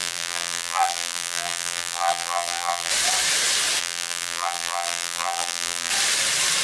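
Vegetables and tomato paste sizzling steadily in a hot wok, with a dog barking in short clusters of two or three barks every couple of seconds.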